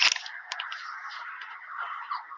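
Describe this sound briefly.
A dog whining and yelping: a string of short whines that rise and fall in pitch.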